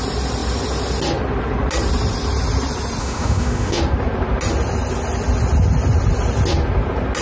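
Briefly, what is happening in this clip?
Flovell F01D12 pneumatic fluid dispenser cycling on its interval timer.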